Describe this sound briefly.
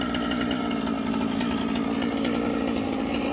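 Chainsaw engine running at a steady speed.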